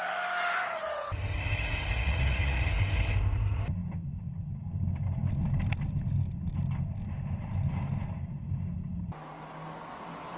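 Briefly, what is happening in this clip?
2015 Subaru WRX STI's turbocharged flat-four engine running hard on track. It is heard first from trackside.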